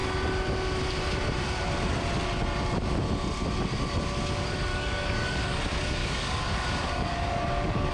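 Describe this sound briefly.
Massey Ferguson 5S 145 tractor's 4.4-litre four-cylinder diesel running steadily under work.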